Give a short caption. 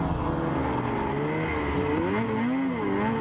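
Snowmobile engine running under throttle, its pitch wavering up and down constantly.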